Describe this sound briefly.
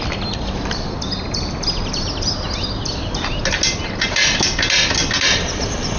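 Kitchen knife chopping onion on a wooden cutting board.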